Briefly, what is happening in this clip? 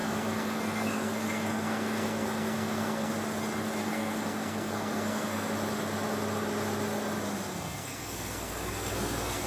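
Truck-mounted borewell drilling rig running loud and steady: its engine and air compressor drive the drill while compressed air blasts water and mist up out of the borehole with a constant rushing hiss.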